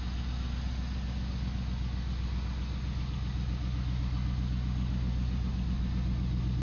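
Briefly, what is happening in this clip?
A 2002 Pontiac Trans Am WS6's 5.7 L LS1 V8 idling steadily through a Hooker aftermarket exhaust.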